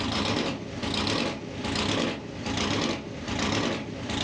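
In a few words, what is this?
diesel engine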